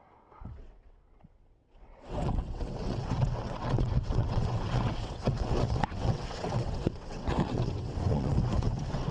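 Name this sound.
brush rustling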